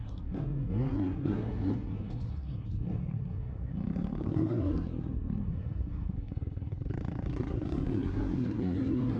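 Honda CRF450RW factory motocross bike's 450cc four-stroke single-cylinder engine, heard from a camera on the bike, revving up and dropping back again and again as the rider runs the throttle and shifts around the track, with short clattering knocks among it.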